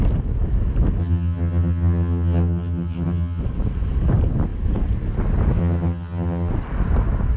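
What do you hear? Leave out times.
Wind rushing over the microphone of a camera mounted on a road bike's handlebar at riding speed, over tyre and road noise, with a few sharp ticks.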